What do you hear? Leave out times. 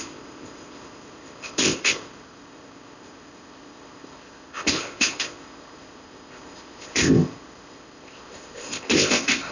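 Wire ferret cage rattling and clinking in short clusters of sharp clicks, scattered irregularly a dozen or so times, as the bars are bumped and knocked.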